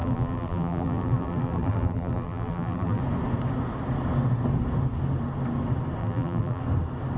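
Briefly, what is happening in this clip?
A train of rail-carrying work cars rolling past with steady wheel and rail noise.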